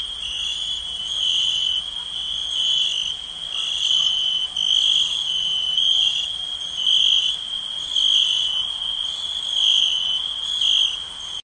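A chorus of crickets chirping in a steady, high-pitched trill that swells and eases in pulses about once a second, over a faint low rumble. It cuts off suddenly near the end.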